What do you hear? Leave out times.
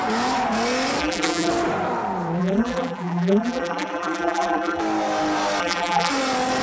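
Car doing donuts.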